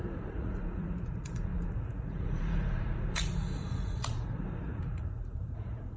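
Voigtländer Bessamatic's leaf shutter fired on a slow speed. A sharp click as it opens is followed by a high buzz from its timing gears for just under a second, then a second click as it closes. A low hum and faint handling noise come before it.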